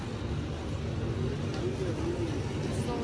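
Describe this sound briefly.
Street ambience: a steady low traffic rumble.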